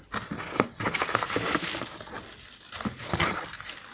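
Hand rummaging in a cardboard box: a quick run of knocks and scrapes against the cardboard, with rustling, as small plastic accessories and cables are handled and lifted out.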